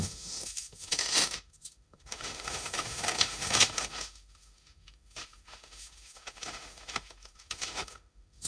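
Hands sorting through a pile of thrifted jewelry: metal pieces clinking and rattling, in two busy stretches over the first half, then lighter, scattered clicks.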